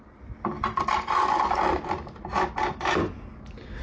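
Plastic parts of a model wind turbine's hub and blades rubbing and clicking together as they are handled: a dense run of scraping and clicks starting about half a second in and lasting about two and a half seconds.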